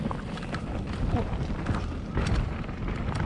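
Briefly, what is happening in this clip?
Mountain bike riding down a rough dirt forest trail, heard from a helmet-mounted camera: wind buffets the microphone in a continuous low rumble, while the tyres on dirt and the bike rattling over bumps give many sharp knocks throughout.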